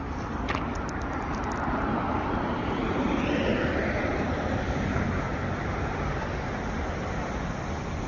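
Street traffic noise: a car passes, its tyre and engine noise swelling to a peak about three and a half seconds in and then fading back into the steady traffic hum. A few light clicks sound about half a second in and once more near the end.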